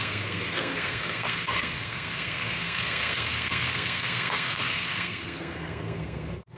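Cabbage sizzling in hot oil in a wok while it is stir-fried with a wooden spatula, with a few sharp clicks of the spatula against the pan. The sizzle fades away about five and a half seconds in.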